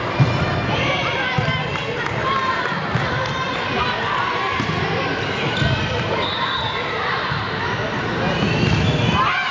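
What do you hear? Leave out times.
Volleyball rally in a large gym: the ball struck by hands and hitting the hardwood court in sharp smacks, while players and spectators call out almost continuously.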